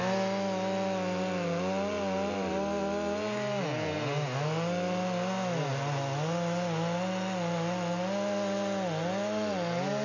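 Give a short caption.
Two large two-stroke chainsaws, a Stihl MS 881 and a Holzfforma G660 copy, cutting through an oak log at the same time at full throttle. Their engine pitch keeps dipping and recovering as the chains bite into the wood.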